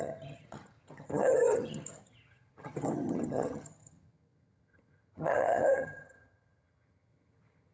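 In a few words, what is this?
dog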